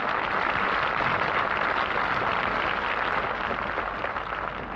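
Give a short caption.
Crowd applauding.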